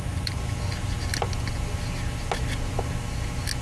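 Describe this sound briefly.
Scattered faint ticks of a thin torch-tip-cleaner wire being pushed into and pulled out of the terminals of an engine-computer wiring connector, in a pin drag test checking each terminal for loose tension.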